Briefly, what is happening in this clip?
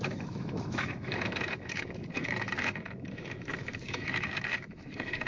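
Wind buffeting the microphone at a sailboat's bow, with a crackling hiss over most of it.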